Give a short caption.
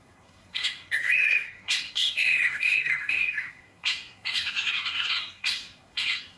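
Caged bulbul singing a fluent, unbroken series of repeated phrases in a rough, harsh voice. Rasping passages alternate with quick runs of three clear notes, with short pauses between phrases.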